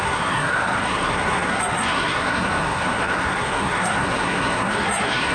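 Steady outdoor background noise with a low rumble, a soft tone that repeats in short pulses, and a few faint, very high, brief chirps.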